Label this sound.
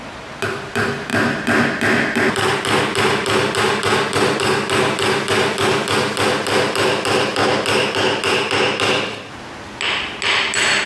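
hammer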